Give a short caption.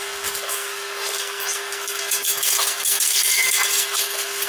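Clatter of hard parts being handled.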